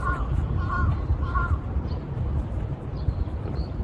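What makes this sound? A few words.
bird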